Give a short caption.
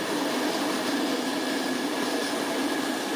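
Passenger train coach running at speed, heard from inside the carriage: a steady rumble of steel wheels on the rails with a faint steady high whine and a few scattered clicks from rail joints.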